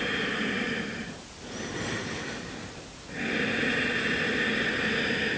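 A woman breathing slowly and audibly while holding a yoga stretch. A long breath fades out about a second in, a shorter, fainter one follows, and another long breath runs from about three seconds in.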